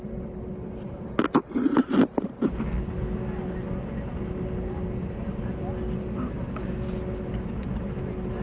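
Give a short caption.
Steady drone of a jet airliner's engines and cabin, with a constant humming tone.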